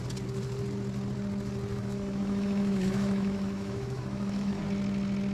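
Walk-behind petrol lawn mower engine running steadily at constant speed, with a brief swell in loudness about halfway through.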